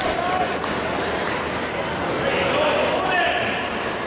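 Indistinct crowd chatter echoing in a gymnasium: many overlapping voices with no single clear speaker, and a few faint knocks.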